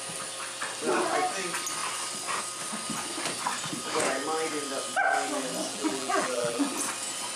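Two dogs play-fighting, making dog noises throughout, with a sharp bark about four and a half seconds in. A faint steady hum from a Roomba robot vacuum runs underneath.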